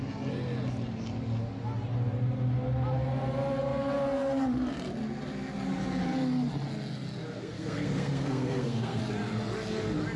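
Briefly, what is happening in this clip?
Renegade-class race car engines running around the oval, their pitch rising and falling as the cars pass.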